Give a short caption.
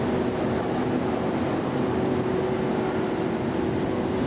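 Steady mechanical hum of structural steel processing line machinery, with a few held tones.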